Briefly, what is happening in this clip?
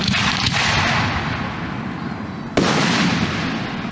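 Aerial firework shells bursting.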